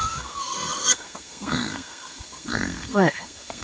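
An animal calling: a call about a second long at the start and a shorter one a little before halfway.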